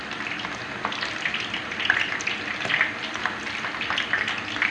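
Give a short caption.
Palm-leaf-wrapped ketupat palas deep-frying in hot oil in a wok: a steady sizzle with frequent small crackles and pops.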